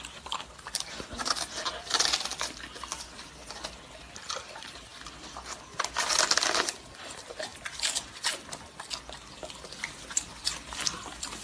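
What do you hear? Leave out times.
Golden retriever puppies crunching and chewing raw green bell peppers in scattered sharp bites.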